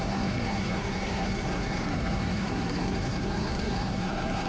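Helicopter engine and rotor noise heard from inside the cabin: a loud, steady drone with a constant low hum and a few higher fixed tones.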